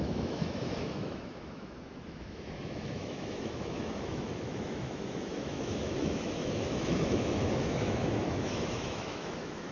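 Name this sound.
ocean waves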